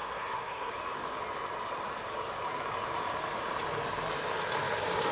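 Steady rushing hiss of heavy rain in a thunderstorm, growing gradually louder toward the end.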